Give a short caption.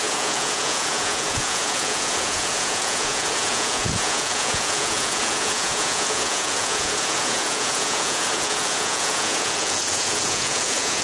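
Heavy rain of a summer storm pouring down: a steady, loud hiss.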